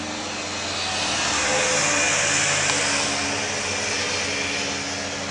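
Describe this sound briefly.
Steady low engine drone. A vehicle passes close by.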